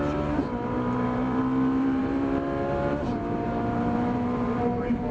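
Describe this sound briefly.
Ferrari 458 Italia's 4.5-litre V8 accelerating hard, heard from inside the cabin.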